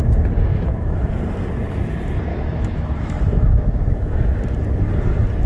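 Wind buffeting the microphone: an uneven, low rumble that rises and falls.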